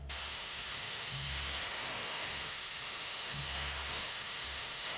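Oxy-acetylene cutting torch hissing loudly and steadily as it cuts through the 5160 spring steel of a MacPherson strut's coil spring. The hiss starts suddenly just after the beginning.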